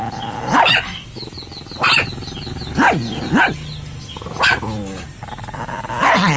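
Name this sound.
dog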